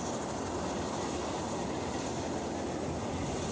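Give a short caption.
Helicopter running on the ground before takeoff, a steady loud engine and rotor noise.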